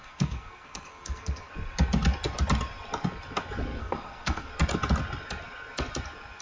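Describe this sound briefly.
Typing on a computer keyboard: bursts of quick key clicks with short pauses between them.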